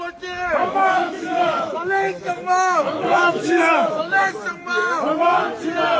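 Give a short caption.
A crowd shouting and cheering, many voices overlapping loudly in rising and falling shouts.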